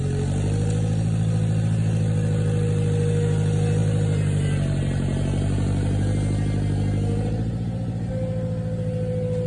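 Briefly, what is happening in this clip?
International 544 tractor's engine running steadily close by.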